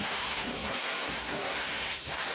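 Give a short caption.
Pet grooming blow dryer running, a loud steady rush of air whose level wavers as the nozzle is moved over the dog's wet coat.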